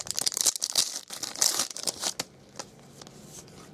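Foil wrapper of a trading-card pack being torn open and crinkled: a dense crackle for the first two seconds or so, then fainter scattered rustling.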